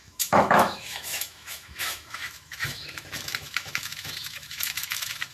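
Aluminium foil crinkling and rustling, with light clicks and taps, as crayfish tails are handled on a foil-lined tray. A louder bump comes just under a second in.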